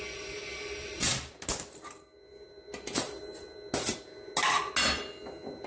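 Short, irregular bursts of compressed air hissing from an air-hose chuck at a tractor tire's valve stem as the tire is aired up, about seven in all, the longest near the end.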